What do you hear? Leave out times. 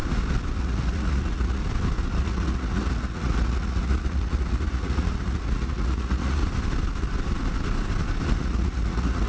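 Motorcycle being ridden along at a steady pace: engine and road noise under a heavy, even rush of wind on the helmet microphone, with no revs or gear changes standing out.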